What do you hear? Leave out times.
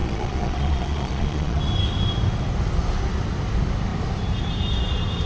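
Street traffic: a steady low rumble of passing vehicles.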